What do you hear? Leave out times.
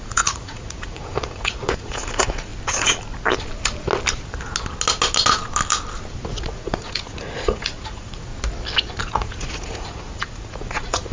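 Close-miked eating by hand: chewing, biting and crunching of food, with short clicks throughout.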